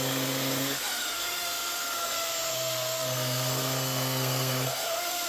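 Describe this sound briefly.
Milwaukee M18 dual-battery electric chainsaw with a Husqvarna C83 3/8 full-chisel chain cutting hardwood at full speed, its pitch dipping under load now and then.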